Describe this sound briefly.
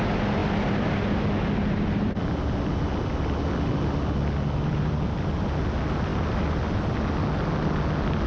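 Onboard sound of an E-flite Carbon-Z Cub SS radio-controlled plane in flight: its electric brushless motor and propeller running steadily over a rush of air noise, the motor's pitch shifting up and down several times with the throttle.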